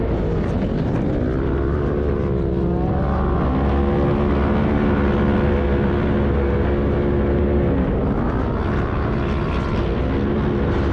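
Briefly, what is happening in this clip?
Engine of an off-road race vehicle running hard over sand dunes, heard from on board, its revs climbing and dropping several times over a steady rushing noise.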